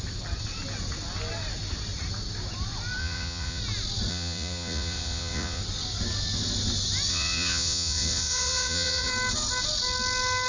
Bali Dist., New Taipei City - Walking along the river
Cicadas cry, Marina Park holiday, hot weather, Vendors selling ice cream
Sony PCM D50+ Soundman OKM II